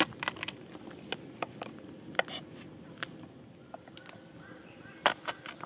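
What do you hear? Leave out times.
Knife slicing and mincing garlic cloves on a wooden cutting board: irregular sharp taps of the blade against the wood. A faint steady high-pitched tone runs underneath.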